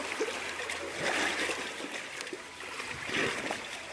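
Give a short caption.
Pool water splashing and sloshing, stirred up by a polar bear swimming and rolling against the pool wall, with a few louder splashes.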